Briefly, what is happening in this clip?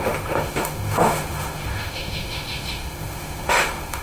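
Soft handling sounds at a desk: a pouch and book being moved and set down, a few light taps and rustles.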